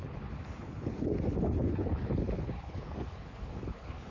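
Wind buffeting the microphone of a camera carried on a moving bicycle: a low, rumbling rush, with a stronger gust about a second in that lasts a second or so.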